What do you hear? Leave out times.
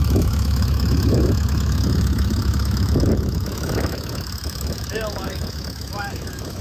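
1994 Volkswagen Beetle's air-cooled flat-four engine idling steadily, heard from outside the car.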